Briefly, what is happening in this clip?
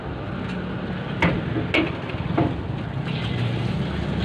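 Metal spatula clanking and scraping irregularly against a large wok as fried rice is stir-fried, over a steady hiss of frying.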